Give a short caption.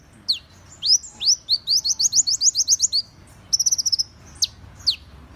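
Van Hasselt's sunbird singing: a busy run of high, thin notes, sharp downward-sweeping chips alternating with short, fast trills, repeated in quick bursts.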